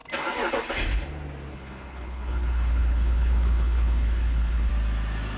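BMW E46 3-Series inline-six engine cranked by the starter, catching about half a second in and settling into a steady idle that grows a little louder around two seconds in. It runs smoothly with no misfire on fresh spark plugs.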